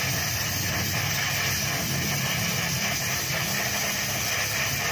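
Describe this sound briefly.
Welding torch hissing steadily, with light crackling, as filler rod is melted into the seam of a steel motorcycle exhaust silencer.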